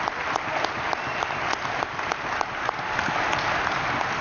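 Audience applauding, with one pair of hands clapping louder than the rest in a steady beat of about three claps a second. Those claps stop about three seconds in, and the applause then dies down.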